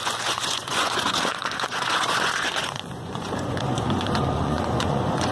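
Plastic candy-bag packaging crinkling and rustling as it is handled. About two and a half seconds in, the crinkling gives way to a steadier, quieter low hum.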